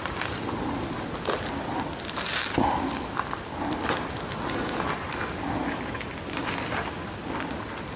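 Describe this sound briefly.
Steel spatula scraping and clicking on a black dosa griddle, with the crisp ghee roast dosa rustling as it is loosened and rolled into a cone.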